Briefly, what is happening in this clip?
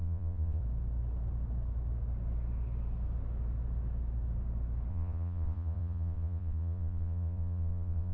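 MAN TGX 18.440 semi-truck driving at a steady speed: a constant low engine and road drone that holds level throughout, with a few faint clicks.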